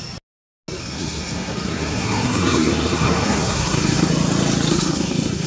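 A motor vehicle's engine passing by, its hum swelling to a peak about halfway through and then fading. The sound cuts out completely for a moment about half a second in.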